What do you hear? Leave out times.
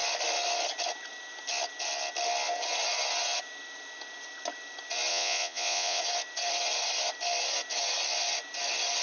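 A bowl gouge cutting the inside of a spinning bowl of green, wet black walnut on a wood lathe.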